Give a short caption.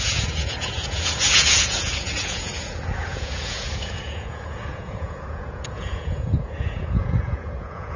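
A freshly dug coin rubbed briskly against a trouser leg to clean off soil.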